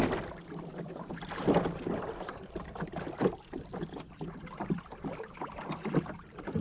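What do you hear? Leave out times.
Water splashing and lapping around a moving kayak, in many short irregular splashes.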